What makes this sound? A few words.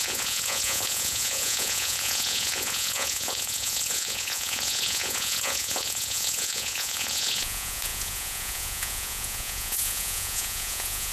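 frying pan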